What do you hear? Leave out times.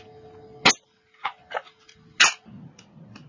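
Nail gun firing nails into the ends of small wooden trays.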